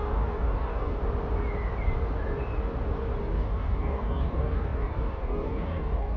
Schönebeck, Essen, Deutschland - essen, schönebeck, train tracks
An den Eisenbahngleisen. Flugzeugüberflug und der Klang vorbeifahrender Züge in der Idylle eines Frühlingsmorgens.
At the railway tracks. A plane passing the sky and the sound of passing by trains.
Projekt - Stadtklang//: Hörorte - topographic field recordings and social ambiences
Essen, Germany